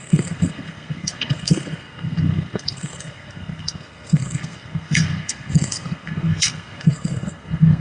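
Domestic cat purring in a steady low pulsing rhythm, with a soft breathy rasp every second or so and a couple of sharp little clicks about two-thirds of the way through.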